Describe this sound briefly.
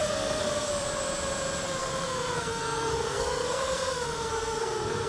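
Quadcopter's four 2204 brushless motors and propellers whining steadily.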